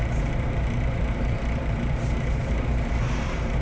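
A steady low hum of background room noise, with no distinct sounds.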